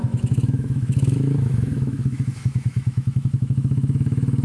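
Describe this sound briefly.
Yamaha Mio scooter's stock single-cylinder four-stroke engine running through a KOU Mahachai aftermarket exhaust.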